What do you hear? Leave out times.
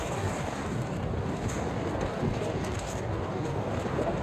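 Steady wind rushing over the microphone of a moving motorbike, mixed with tyre hiss from the wet road.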